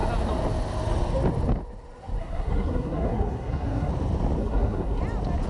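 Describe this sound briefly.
Mondial Turbine fairground ride in motion, heard from on board.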